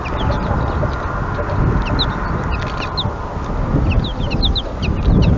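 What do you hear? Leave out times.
Small songbirds at a feeder chirping.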